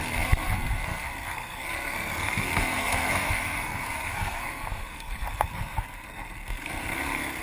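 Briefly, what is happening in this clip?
Yamaha WR450F's single-cylinder four-stroke engine revving up and down as the dirt bike is ridden hard over an off-road course.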